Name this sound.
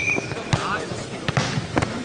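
ball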